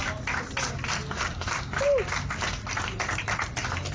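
A small audience applauding, with many hands clapping throughout.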